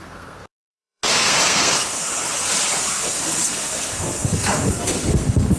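Hurricane wind and driving rain as a loud, steady rush that starts suddenly after a brief gap, with gusts buffeting the microphone from about four and a half seconds in.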